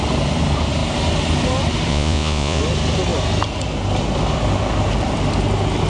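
Police escort motorcycles' engines running as they ride past in a slow motorcade, a steady low hum with cars following, while onlookers talk over it.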